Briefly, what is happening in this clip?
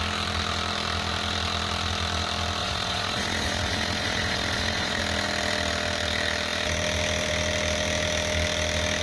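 Enjomor Ross-yoke Stirling engine with glass cylinders and graphite pistons, running steadily on its gas burner, with a continuous mechanical rattle from its linkage and bearings.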